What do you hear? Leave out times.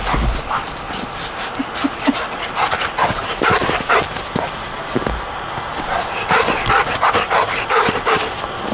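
A golden retriever playing in snow, with irregular crunching steps through the snow.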